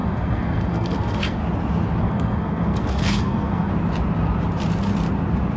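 Fibrous husk of a dried coconut being torn away from the nut by hand: several brief tearing rustles, the strongest about three seconds in, over a steady low hum.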